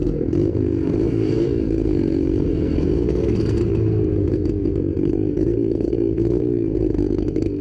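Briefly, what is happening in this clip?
Dirt bike engine running under way, its pitch rising and falling over and over as the throttle opens and closes.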